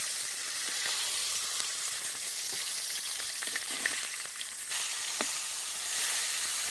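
A fish head sizzling as it fries in hot oil in a metal kadai, with a few clicks and scrapes of a metal spatula turning it.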